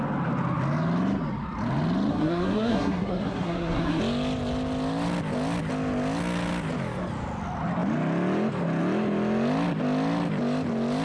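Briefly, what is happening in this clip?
Drift car engine revving up and falling back over and over as the car slides, with a hiss of tyre squeal on top.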